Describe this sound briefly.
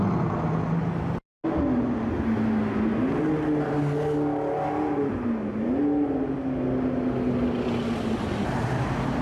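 Supercar engines passing on a busy city street.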